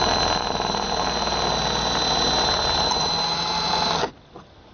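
DeWalt 18-volt cordless drill running with its bit grinding into a rivet head on a taillight's metal flange to drill the rivet out. A steady high whine over grinding noise, which stops about four seconds in.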